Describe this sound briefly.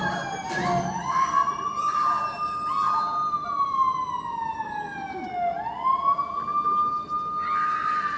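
Emergency-vehicle siren wailing: each cycle climbs quickly, holds briefly.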